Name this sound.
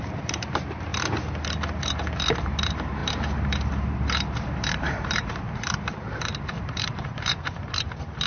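ratchet wrench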